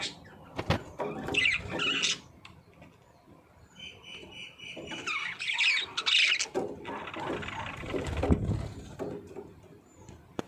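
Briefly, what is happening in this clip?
Budgerigars chirping and chattering in irregular bursts, with short pauses between them.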